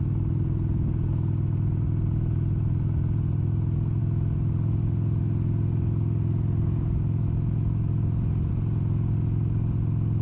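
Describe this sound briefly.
1996 Harley-Davidson XLH883 Sportster's air-cooled 883 cc Evolution V-twin running at a steady cruise on the road, its engine note holding even throughout.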